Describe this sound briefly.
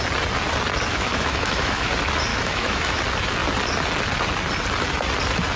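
Steady rain falling, a continuous hiss with the odd sharper drop hitting.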